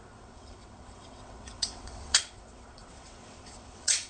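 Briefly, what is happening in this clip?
Folding knife with a front flipper and titanium liner lock being worked by hand: four short, sharp metallic clicks of the blade snapping open and shut.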